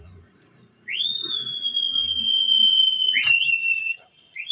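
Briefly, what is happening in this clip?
A person whistling loud and high, the kind of whistle pigeon flyers use to signal their flock.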